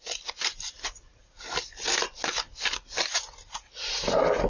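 Tarot cards being shuffled by hand: an irregular run of sharp card snaps and clicks, with a longer rustle of sliding cards about four seconds in.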